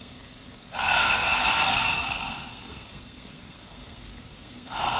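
A girl breathing out audibly twice in soft sighs: a long one about a second in and a shorter one near the end.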